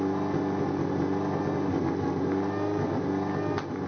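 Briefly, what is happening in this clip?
Portable fire pump's engine running at high revs.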